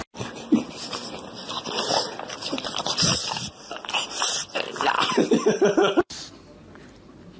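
Pug snorting and sniffing right up against the microphone, ending in a quick run of about seven grunts that cuts off suddenly.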